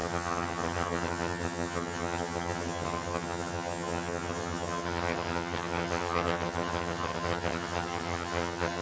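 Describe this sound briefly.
Heavy rain pouring onto paved ground, a steady, even hiss of falling drops.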